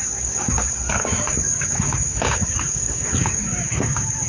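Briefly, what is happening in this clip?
Steady, high-pitched chorus of insects chirring in tall grass, unbroken throughout, with scattered faint clicks and ticks over it.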